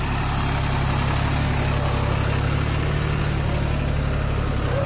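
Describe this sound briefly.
Deutz-Fahr Agromaxx 4055E tractor's diesel engine running steadily while pulling a rigid cultivator in low third gear and four-wheel drive.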